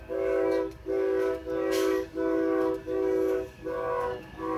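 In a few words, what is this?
train horn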